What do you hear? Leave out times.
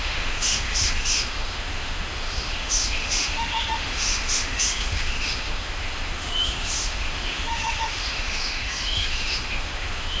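Birds chirping and calling.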